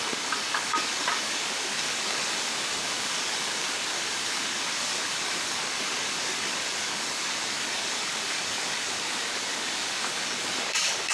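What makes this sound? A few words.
hammering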